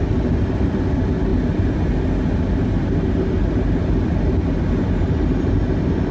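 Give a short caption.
Steady flight-deck noise of a Boeing 737-700 on final approach: an even rush of air with a low steady hum beneath it.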